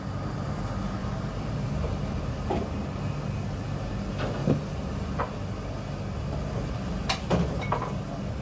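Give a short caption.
Restaurant kitchen at work: a steady low machine hum, with scattered knocks and clatters of dishes, utensils and cupboard doors being handled.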